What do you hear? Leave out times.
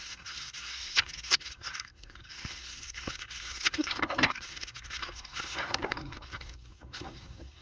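A sponge rubbing mineral oil over a sheet of copy paper: soft swishing strokes in stretches with short pauses, and a few light taps and ticks of paper and hand on the table.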